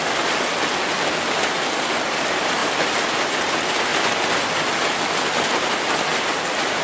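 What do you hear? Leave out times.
Heavy rain falling steadily onto a sheet of open water, a dense, even downpour with no let-up.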